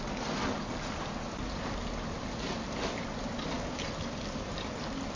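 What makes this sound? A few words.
water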